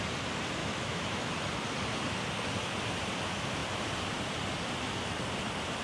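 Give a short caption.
Muddy floodwater, swollen by heavy rain, rushing down a stone-lined channel and a rocky waterfall in a steady roar.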